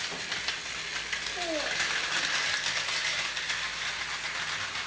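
Battery-powered Plarail toy shinkansen running on plastic track: a steady whirring motor with the wheels clicking and rattling over the track. A child's short voice is heard briefly a little over one and a half seconds in.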